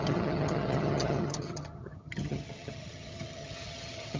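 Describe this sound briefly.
Car engine and road rumble heard from inside the cabin as the car rolls to a stop.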